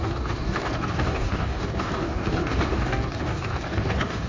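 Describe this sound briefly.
A vehicle running and moving along, a steady low rumble with a fast, even rattle of small clicks over it.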